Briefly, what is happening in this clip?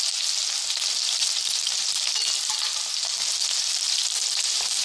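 Small onions (shallots) frying in hot oil in a kadai: a steady sizzle with fine crackling. Dried red chillies drop into the oil and a spatula stirs the mix, adding a few scrapes and ticks.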